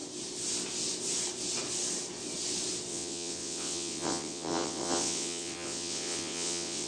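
A whiteboard duster wiped back and forth across a whiteboard, a faint run of short rubbing strokes as the marker writing is erased.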